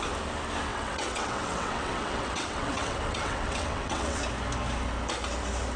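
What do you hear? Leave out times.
A spatula stirring and scraping a thick, sticky mix of millet, dates and almonds around a stainless steel pan, with a few sharp knocks of the spatula against the pan, over a steady low hum. The mix is being worked over low heat to break up the lumps of dates.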